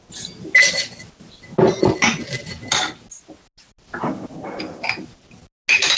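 Metal cocktail shaker tins and glassware clinking and knocking as they are handled on a bar counter, faint. There are sharp clinks about half a second in and a quick run of knocks around one and a half to two and a half seconds in.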